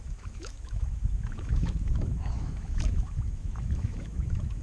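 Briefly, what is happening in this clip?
Kayak paddling: water splashing and dripping off the paddle in short, irregular strokes, over a steady low rumble of wind on the microphone.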